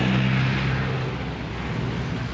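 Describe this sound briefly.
Street traffic with a motor vehicle engine running close by.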